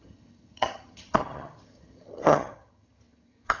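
A plastic measuring cup knocking against a glass mixing bowl as flour is tapped out of it: four separate knocks and clinks about a second apart, the loudest a longer rattle just past the middle.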